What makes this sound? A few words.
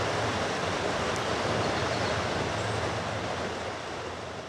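background noise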